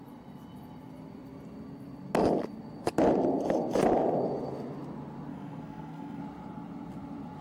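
Steady low rumble of an approaching diesel freight train, broken by loud sudden bangs and bursts of noise about two to four seconds in, the last fading away.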